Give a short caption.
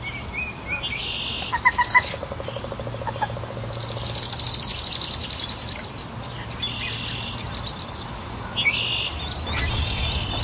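Marsh bird chorus: several birds singing and calling over one another.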